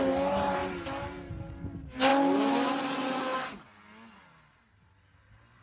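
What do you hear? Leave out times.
Snowmobile engine running at high revs, a steady high-pitched drone that dips and rises in pitch as the throttle changes.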